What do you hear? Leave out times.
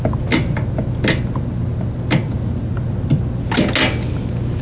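Mostly near silence with a few faint, scattered clicks and taps of metal parts: the brass fitting of the water supply line being threaded onto the dishwasher's inlet valve and tightened.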